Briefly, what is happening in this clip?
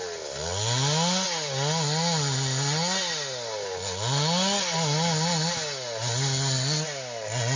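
Stihl two-stroke chainsaw cutting into a large log.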